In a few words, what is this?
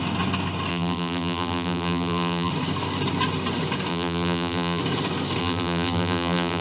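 combine harvester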